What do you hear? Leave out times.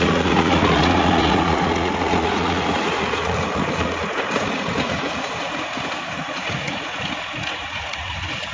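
Sonalika DI-50 tractor's diesel engine running steadily.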